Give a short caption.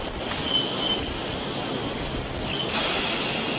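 Vintage electric streetcar standing at a stop over a steady hum of noise with a thin high whine.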